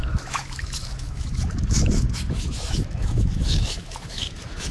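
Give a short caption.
Fingers scraping and picking wet muck and debris off a neodymium fishing magnet, in short scratchy scrapes and clicks.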